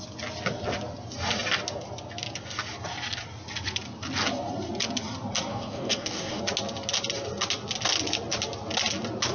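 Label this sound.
hula hoop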